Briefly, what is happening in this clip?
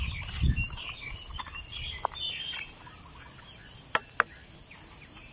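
A steady high insect trill.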